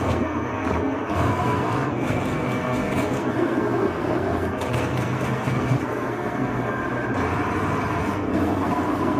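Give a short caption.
Cutting plotter running as its blade carriage traces a family-crest outline on a stencil sheet, its motors whirring with shifting pitch as the head changes direction.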